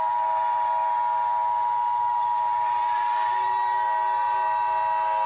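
Emergency-alert alarm tone: a loud, steady horn-like chord of sustained tones, with a rising sweep in the middle, cutting off abruptly at the end.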